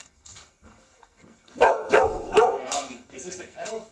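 A dog barking several times in quick succession about two seconds in, then a few quieter barks.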